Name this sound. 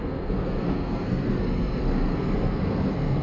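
train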